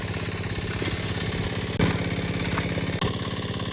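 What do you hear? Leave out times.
Small engine-driven water pump running steadily with an even pulsing beat while pumping water out through its pipe. A spade knocks into the mud a few times.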